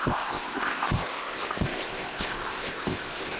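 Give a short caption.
Creek water flowing steadily over rocks, with short low thumps mixed in.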